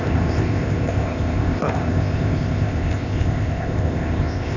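Open-air ambience: a steady low rumble with faint, scattered bird chirps, and one sharp knock a little before halfway.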